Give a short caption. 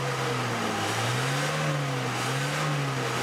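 A car engine running at its exhaust tailpipe during an exhaust emission test, with the analyser probe in the pipe. The engine is held at raised revs, its pitch wavering slowly up and down.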